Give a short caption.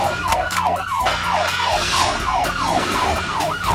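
Police car siren yelping.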